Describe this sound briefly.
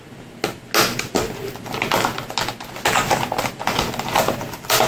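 A yellow plastic toy being handled and its buttons pressed.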